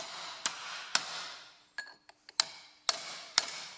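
Hammer blows on a steel punch driving the old, leaking rear axle seal out of a Ferguson TE20 outer axle housing. Seven sharp metallic strikes, three then a short pause then four, each with a brief ringing tail.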